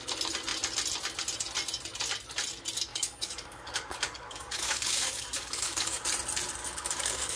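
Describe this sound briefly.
Commercial coin sorter switched on.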